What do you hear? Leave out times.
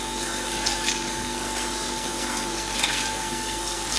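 Whisk stirring milk and sorghum flour in a cooking pot, a soft liquid swishing with a few light ticks of the whisk against the pot, over a steady faint hum. The constant stirring keeps the sorghum cream from forming lumps as it heats.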